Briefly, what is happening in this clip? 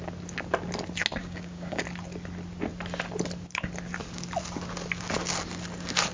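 Close-miked mouth sounds of a person eating spoonfuls of soft tiramisu cake: irregular wet chewing and smacking. A steady low hum runs underneath.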